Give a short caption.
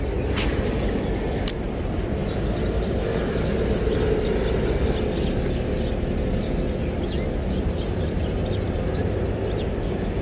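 Steady rumble of road traffic.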